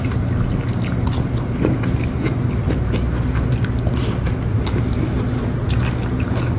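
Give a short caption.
A person chewing and biting into a grilled chicken leg bento close to the microphone.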